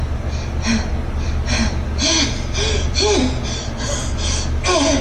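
A female anime character panting hard, with quick repeated breaths. About halfway through these turn into short strained gasps and groans, over a low steady hum.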